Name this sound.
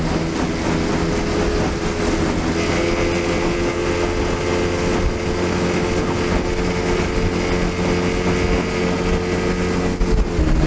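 outboard motor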